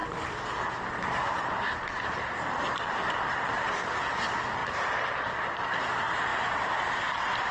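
Indoor ice rink ambience during play: a steady rushing noise with a few faint, distant clicks of sticks and puck on the ice.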